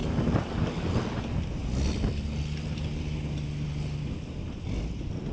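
Boat engine running with a steady low hum, under wind buffeting the microphone.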